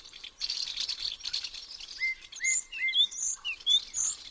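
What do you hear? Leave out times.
A chorus of small songbirds chirping and singing, many short high chirps overlapping.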